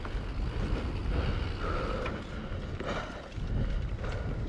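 Mountain bike riding down a rough trail: the tyres rumble over dirt and rocks, the bike rattles and knocks, and wind hits the microphone.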